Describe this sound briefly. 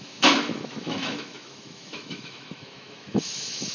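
Plastic parts of a slush machine being handled as its bowl and auger are pulled off.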